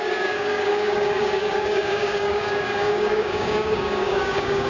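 A pack of 600cc supersport racing motorcycles running at high revs as they pass, their engine notes overlapping in a steady, high-pitched drone.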